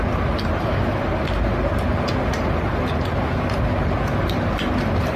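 Eating noises: scattered small clicks and ticks at irregular intervals, over a steady background hiss.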